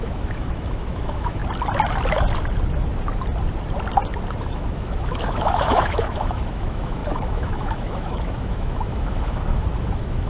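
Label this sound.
waves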